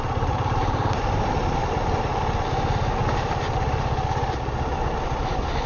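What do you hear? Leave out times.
Yamaha FZ25's single-cylinder engine running steadily at low road speed, heard from the rider's seat as a continuous low rumble.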